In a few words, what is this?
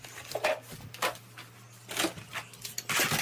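toys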